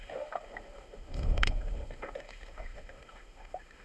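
Muffled underwater sound heard through a camera housing: water moving and gurgling, with scattered small clicks and a louder low rush about one and a half seconds in.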